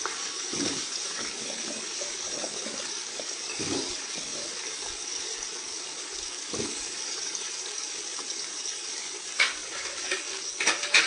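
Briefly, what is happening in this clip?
Potatoes, onions and green chillies frying in oil in a large aluminium pot with a steady sizzle.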